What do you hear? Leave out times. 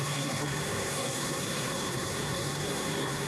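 Puffed-snack extrusion line machinery running: a steady motor hum with a few constant high whining tones over it.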